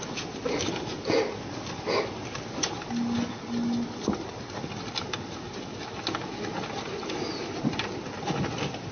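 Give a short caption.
Scattered small clicks and taps of a hand screwdriver and metal screw as a shock's mounting screw is tightened into an RC truck's plastic suspension mount.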